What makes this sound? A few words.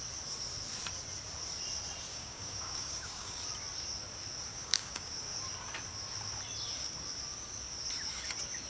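rooster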